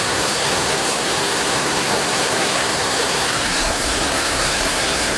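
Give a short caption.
Loud, steady rush of flowing stream water, with no breaks or separate knocks standing out.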